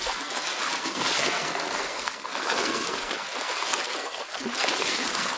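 A shallow rocky hill stream rushing, with uneven surges of splashing as it is waded across on foot.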